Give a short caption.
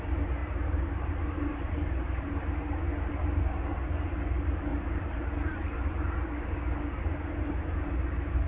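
Amtrak Southwest Chief standing at the platform, its diesel locomotives idling with a steady low rumble and drone.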